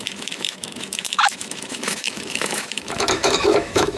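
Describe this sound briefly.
Electric drill with a 1/16-inch bit drilling a pilot hole into wood.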